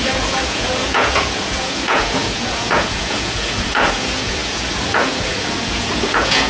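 Chef's knife slicing a peeled potato into rounds on a plastic cutting board: a sharp chop about once a second, two close together near the end, over a steady frying sizzle.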